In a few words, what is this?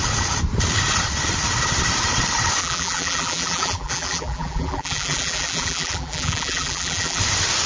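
wood lathe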